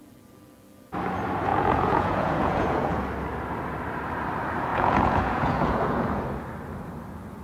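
Street traffic noise that starts abruptly about half a second in, swells twice as vehicles pass, and fades away near the end.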